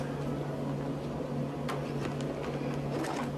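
Clear plastic zipper envelopes in a ring binder being flipped and handled: a few short crinkles and clicks, the loudest a little over two and a half seconds in, over a steady low hum.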